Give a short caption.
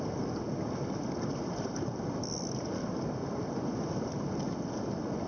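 Fast river rapids rushing over rocks in a steady rush of water.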